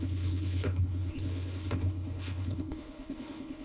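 Silhouette Alta 3D printer faintly running as it loads and heats filament before a print, heard over a video call: a low hum that drops away about two and a half seconds in, with a few soft clicks.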